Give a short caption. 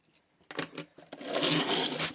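Small toy cars handled and moved about on a wooden tabletop: scattered clicks, taps and short scrapes.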